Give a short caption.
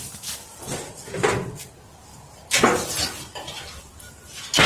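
Irregular knocks, scrapes and rustling bursts as the metal roof sheets and cover of a beehive are handled and moved.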